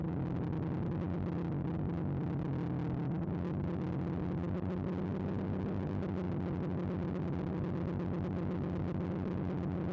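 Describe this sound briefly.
DJI Phantom quadcopter's electric motors and propellers, heard from its onboard camera: a steady, loud hum whose pitch shifts slightly with the throttle a few times.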